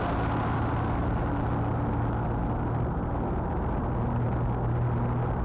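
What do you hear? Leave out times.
Car engine and road noise heard from inside the cabin while driving in traffic, steady throughout.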